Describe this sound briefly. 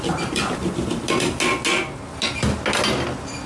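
A metal ladle clanks and scrapes against a large 50 cm wok while tossing greens in a stir-fry.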